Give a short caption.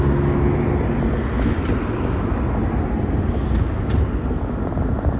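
Steady low rumble of distant engine noise.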